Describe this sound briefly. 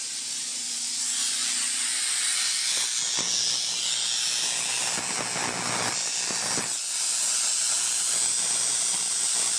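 Homemade Tesla coil running: a loud, steady hiss and buzz of corona discharge powering a corona motor.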